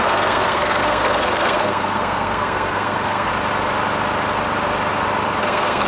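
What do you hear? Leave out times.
A departing diesel-hauled passenger train.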